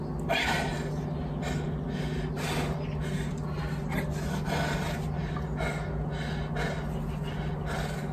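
A man breathing hard and fast from exertion during dumbbell thrusters, puffing in and out at about two breaths a second, one louder gasp about half a second in.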